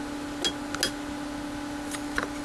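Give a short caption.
Sharp, irregularly spaced ticks, about ten, some in close pairs, as a homemade MPG dial is turned one detent at a time. Its limit-switch arm clicks into the notches of a toothed wheel. A steady low hum runs underneath.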